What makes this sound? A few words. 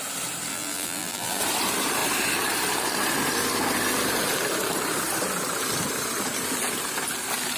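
pickup truck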